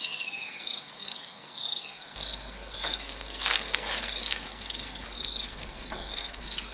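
Crickets chirping: a short high trill repeating about twice a second, over soft crackling rustles with a louder crackle about three and a half seconds in. A low hum comes in about two seconds in.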